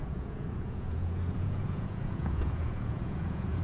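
Street traffic: a motor vehicle's engine drones steadily close by, over the general hum of the road.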